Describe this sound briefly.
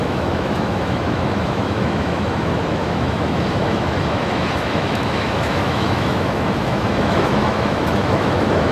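Steady running noise of an N700-series Tokaido Shinkansen at speed, heard inside the passenger cabin: an even, continuous rush of wheels on rail and air, with no distinct clicks.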